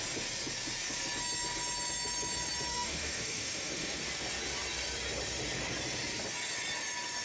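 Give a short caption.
Freight train of covered hopper cars rolling past an ex-Rock Island EMD GP18 diesel locomotive, its wheels squealing with several steady high tones over the steady rumble of the cars.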